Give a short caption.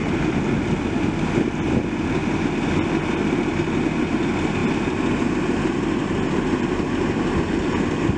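Fire engine's diesel engine running steadily as it drives the pump for the hose lines, a loud constant drone.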